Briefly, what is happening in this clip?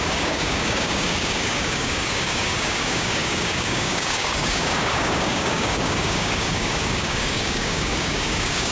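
Heavy rain hissing steadily under rolling thunder.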